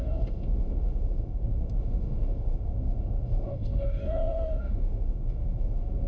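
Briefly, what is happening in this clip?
Car engine and road noise heard from inside the cabin while driving: a steady low drone with an engine hum.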